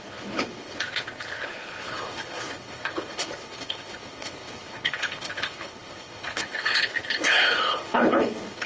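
A man quietly sipping an iced fruit-punch drink from a glass, with scattered faint clicks of ice and mouth sounds. A few louder mouth and breath sounds follow near the end.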